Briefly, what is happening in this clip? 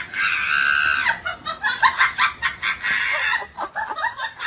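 A flock of pigeons taking off, their wings clattering, with a high-pitched voice laughing and shrieking in short rhythmic bursts over it.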